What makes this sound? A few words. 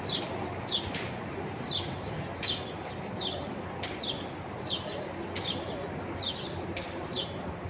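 bird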